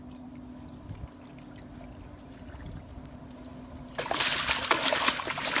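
Water splashing and sloshing around a landed striped bass held in shallow water, starting suddenly and loudly about four seconds in with irregular splashes; before that only a low rumble.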